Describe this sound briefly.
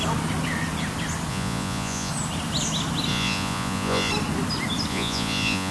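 Small birds chirping in many short, high calls scattered through the whole stretch, over a steady background hiss that comes partly from the camera's automatic gain control. A faint low hum sits beneath.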